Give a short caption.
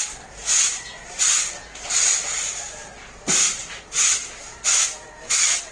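Broom sweeping thick volcanic ash across concrete pavement.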